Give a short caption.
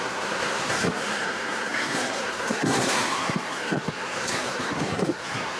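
A hand pallet truck carrying a caged IBC tote is pulled over a rough concrete yard.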